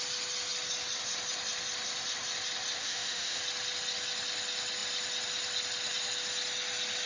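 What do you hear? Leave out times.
Four-cylinder oscillating LEGO vacuum engine running fast on suction from a vacuum-cleaner hose: a steady rush of air through its valves with a fast, even clatter of the plastic parts, over a steady hum.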